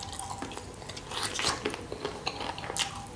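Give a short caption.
Close-up eating sounds: wet chewing and biting of chicken feet coated in spicy chili sauce, with scattered sharp crunchy crackles and mouth smacks.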